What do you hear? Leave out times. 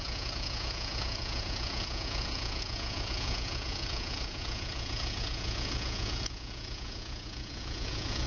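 Tractor engine running steadily while driving a post-hole auger through its PTO shaft as the auger bores into the soil.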